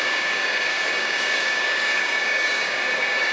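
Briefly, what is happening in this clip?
F-4EJ Phantom II's twin J79 turbojet engines idling: a steady high whine over a rushing hiss that stays unchanged throughout.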